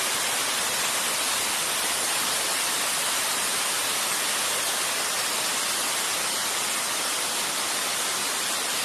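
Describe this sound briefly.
Water of a rocky stream rushing steadily as it cascades in small waterfalls over boulders.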